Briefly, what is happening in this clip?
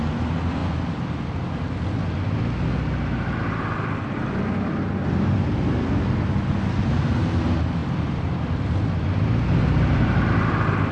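City street traffic: motor vehicle engines running.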